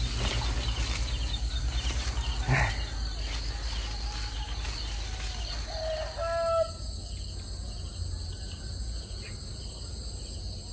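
Steady chorus of insects, mainly crickets, holding a continuous high chirring over a low rumble. A short pitched call stands out about six seconds in.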